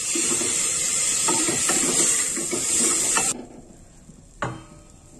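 Onion-tomato masala sizzling as it fries in an aluminium pressure cooker while a wooden spatula stirs and scrapes the pot. The sizzle stops abruptly about three seconds in, and two faint knocks follow.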